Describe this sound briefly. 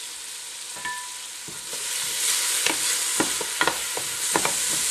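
Diced yellow onion sizzling in hot vegetable oil in a stainless steel pot.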